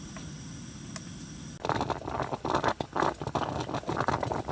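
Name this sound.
coffee percolator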